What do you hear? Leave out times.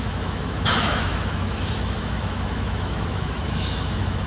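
Garbage truck engine idling with a steady low hum.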